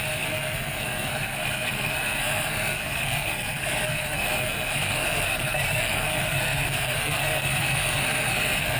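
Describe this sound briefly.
Touring motorcycle's engine running at road speed, heard from the bike itself, under wind rushing past the camera. Both grow gradually louder as the ride goes on.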